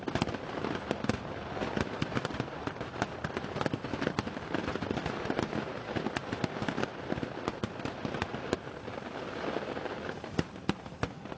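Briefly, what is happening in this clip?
A rapid barrage of aerial firework shells bursting, the bangs and crackle overlapping densely.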